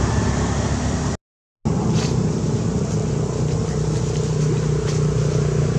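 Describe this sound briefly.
A steady low engine hum over a broad rushing noise.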